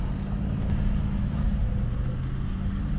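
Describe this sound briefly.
Toyota LandCruiser engine and drivetrain running steadily, heard from inside the cabin while driving on a dirt bush track, with a few faint rattles.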